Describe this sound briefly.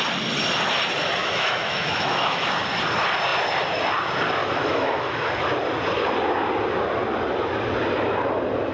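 A Cessna Grand Caravan amphibian's single turboprop drones on the runway.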